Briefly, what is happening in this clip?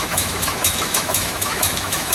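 Stationary steam engines running on exhibit: a steady, rapid, even mechanical beat of clicks and knocks over a constant low hum.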